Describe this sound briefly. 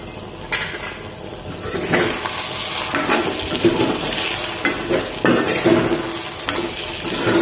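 A metal spoon stirring and scraping eggs and okra frying in a kadai over a high flame.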